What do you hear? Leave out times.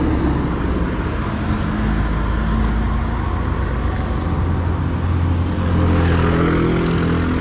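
Steady wind rumble on the microphone of a camera riding on a moving bicycle, mixed with the engines of city traffic.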